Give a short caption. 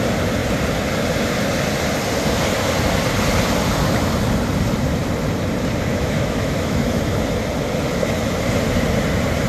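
Sea waves breaking on a sandy beach and foam washing up the shore.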